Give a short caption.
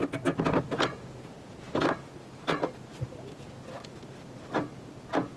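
Metal sockets clicking and clinking as they are handled and pressed onto socket rails in a steel tool box: light irregular clicks, some alone and some in quick clusters.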